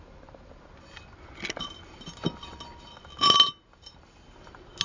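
Removed dry cylinder liner from a MAN D2866 diesel engine clinking against metal as it is handled and set down, with a short ring after the knocks. There are four clinks, the loudest about three and a half seconds in.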